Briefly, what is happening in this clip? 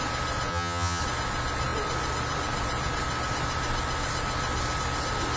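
Steady, loud hiss with a low rumble under it and one constant high whine. Nothing starts or stops.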